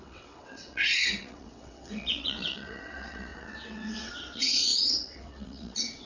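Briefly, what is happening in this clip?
Double-collared seedeater (coleiro) giving short, sharp high chirps.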